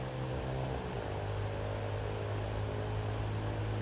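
A motor running steadily, its pitch dropping a little about a second in.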